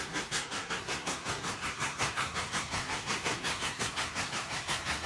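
Steam locomotive under way, its exhaust chuffing in a fast, even rhythm of several beats a second, with a hiss of steam.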